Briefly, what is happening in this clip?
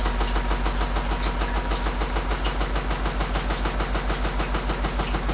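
Washing machine running mid-cycle.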